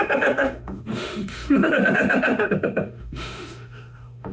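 A man laughing in two bursts, the second starting a little under one and a half seconds in, then it dies away.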